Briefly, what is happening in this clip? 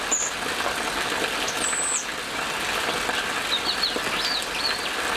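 Orange-headed thrush singing in scattered phrases of short, quickly rising and falling notes.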